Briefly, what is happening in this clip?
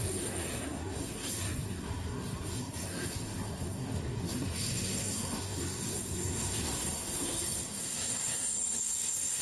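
Double-stack intermodal container train rolling past at close range: a steady rumble of steel wheels on rail, with a high, wavering wheel squeal above it and scattered clicks as wheels cross rail joints.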